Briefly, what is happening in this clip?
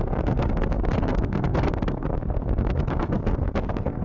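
Wind buffeting the microphone over the steady road noise of a moving car, a loud continuous rumble with a few brief dips.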